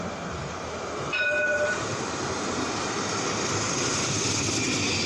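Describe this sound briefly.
CAF Urbos low-floor tram pulling in to the platform: a low rumble of steel wheels on the rails.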